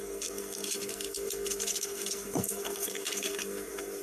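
Small metallic clicks and taps as the threaded mounting nut of a mechanical rotary encoder is screwed onto its shaft bushing and tightened against a plastic amplifier front panel, by hand and then with pliers. There is one louder knock about two and a half seconds in.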